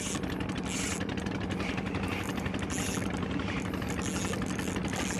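Spinning reel cranked steadily close up, its gears whirring and ticking with a hiss that comes round with each turn of the handle, as a hooked rabbitfish is reeled in. Under it runs a steady low hum.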